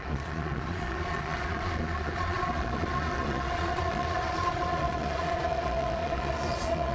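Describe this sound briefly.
A CSX GE Evolution-series diesel locomotive leading a double-stack intermodal train blows its multi-note horn.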